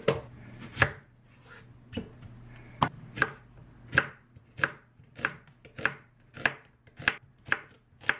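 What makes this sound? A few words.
knife chopping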